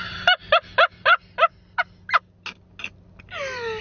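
A woman laughing in short, evenly spaced pulses, about four a second, then a longer falling vocal sound like a sigh near the end.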